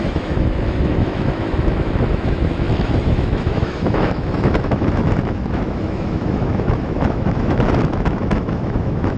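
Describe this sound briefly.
Single-cylinder pit bike engine accelerating through the gears.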